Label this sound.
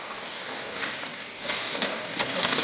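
bicycle tyres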